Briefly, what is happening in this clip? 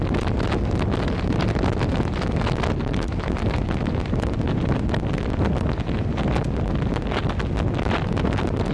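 Wind buffeting the microphone of a large scooter riding at road speed, loud and steady, with the scooter's engine and tyre noise underneath.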